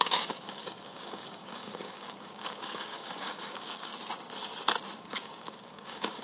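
Black plastic parcel wrapping crinkling and crackling as it is cut open with a utility knife and pulled apart by hand, with scattered sharp crackles, the loudest under half a second in.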